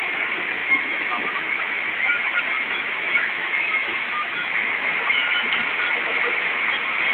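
Steady engine and road noise from inside a moving bus, heard through a low-quality phone microphone.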